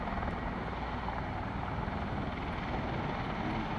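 Boeing 787 Dreamliner's twin turbofan engines, heard from the ground as a steady, even jet noise while the airliner flies past and banks.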